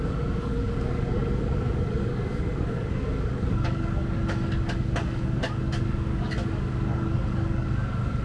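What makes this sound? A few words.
engine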